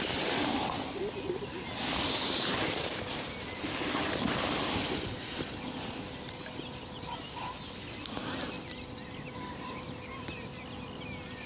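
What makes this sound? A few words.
clothing rustle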